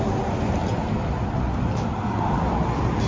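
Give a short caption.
Street ambience.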